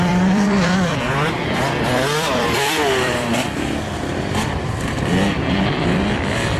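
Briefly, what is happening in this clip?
Dirt bike engine revving hard, its pitch rising and falling again and again as the rider works the throttle up a steep, loose hill climb.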